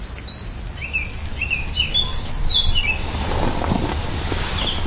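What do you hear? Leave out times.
Night insects chirping steadily in an even, repeating pulse over a soft hiss.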